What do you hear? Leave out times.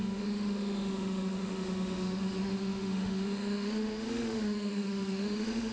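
Electric motors and propellers of a TBS Discovery quadcopter, heard from its onboard camera, running with a steady hum-whine.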